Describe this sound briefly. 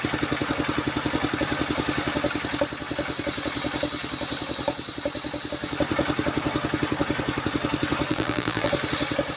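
Engine of a portable circular sawmill running steadily, driving the circular blade as it rips sengon (albizia) wood; a higher, louder cutting noise comes and goes several times as each length is pushed through the blade.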